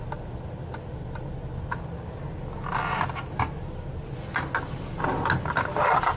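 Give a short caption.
Fingers handling a 1:18 scale diecast model car.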